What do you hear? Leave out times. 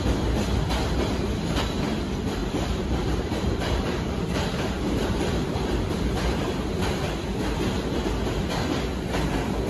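R68 subway train pulling out of an elevated station: a loud rumble with its wheels clicking over the rail joints.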